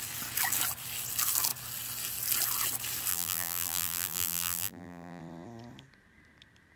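Garden hose spraying water in a steady hiss while a dog bites and snaps at the stream. About four and a half seconds in, the hiss stops abruptly and a short whimper follows, then faint scattered clicks as newborn puppies suckle.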